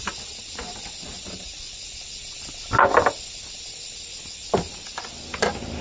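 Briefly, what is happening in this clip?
Steel pry bar knocking and levering at a nailed wooden frame, a few sharp knocks.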